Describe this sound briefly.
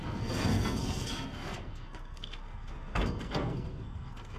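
Lengths of metal electrical conduit and wire being dragged out of a steel dumpster by hand. Several knocks and scrapes sound as the metal strikes and rubs the dumpster's edge.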